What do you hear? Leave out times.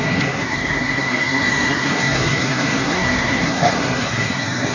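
A steady engine running, with a constant high whine over a low hum and a noisy rush that holds level. Faint voices can be heard.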